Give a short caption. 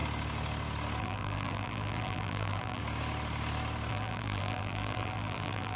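Swaraj 963 FE tractor's diesel engine running steadily under load as it pulls a mouldboard plough through the soil.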